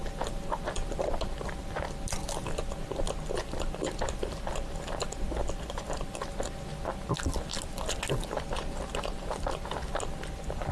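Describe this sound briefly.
Close-miked chewing of soft, chewy cheese-filled bread, a steady run of wet mouth clicks and smacks. The bread is microwaved and not tough.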